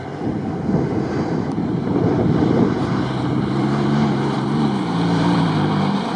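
A competing off-road vehicle's engine running on the course, its note coming through about two and a half seconds in and dropping in pitch in steps before fading, under a steady rumble of wind on the microphone.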